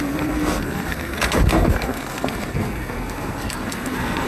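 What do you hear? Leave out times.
An e-bike's electric motor whining steadily while riding, the whine slowly rising in pitch as the bike gathers speed, over road and wind noise.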